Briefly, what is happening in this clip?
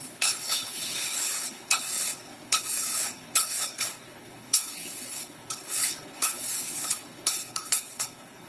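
Metal spatulas clanking and tapping on a steel teppanyaki griddle in a quick, irregular run of sharp, ringing clinks.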